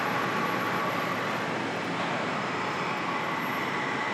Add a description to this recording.
Soundwalk through Midtown to Times Square.